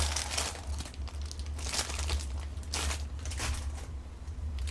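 Foil instant-noodle sauce packets crinkling and crunching as they are handled, in irregular bursts about once a second, over a steady low hum.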